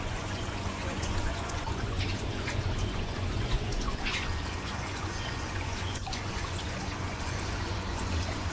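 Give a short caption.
Aquarium water trickling steadily, as from a tank filter's outflow, over a low steady pump hum.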